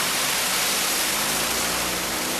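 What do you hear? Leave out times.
Lycoming IO-390 four-cylinder aircraft engine and its constant-speed propeller running steadily at run-up power, around 2000 RPM, heard from inside the RV-8's cockpit: an even drone with a low hum under it.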